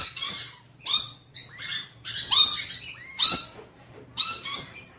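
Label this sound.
parrot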